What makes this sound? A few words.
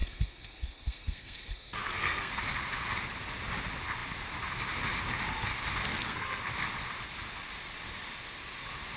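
wind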